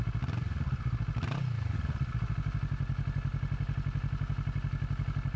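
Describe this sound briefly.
Kawasaki Vulcan S 650's parallel-twin engine idling through an Arrow Rebel slip-on silencer with a throaty note, blipped to quick revs several times.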